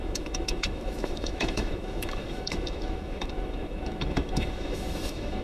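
Level-crossing warning bell ringing faintly, muffled through a closed car. Scattered sharp clicks fall at irregular times, with the loudest pair just under two seconds in.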